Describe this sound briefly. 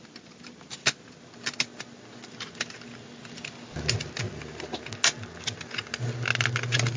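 Plastic casing of a Sony Discman D-E200 portable CD player being handled and pressed together: scattered light clicks and taps.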